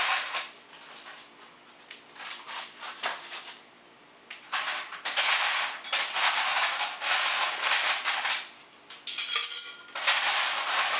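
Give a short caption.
Ice cubes rattling and clinking as they are scooped from the freezer into a glass.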